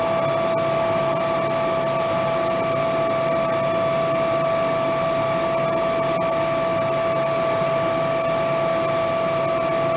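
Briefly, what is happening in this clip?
CNC-converted South Bend lathe turning a spinner ball crank under flood coolant, the coolant splashing over a steady drive whine.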